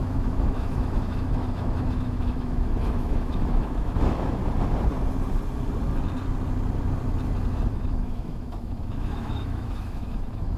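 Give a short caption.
Motorcycle engine idling steadily with a low drone, stopped in held-up traffic.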